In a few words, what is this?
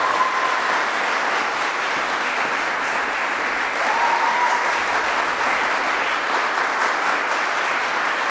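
applause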